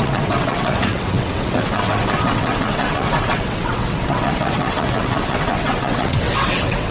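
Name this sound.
scratching tool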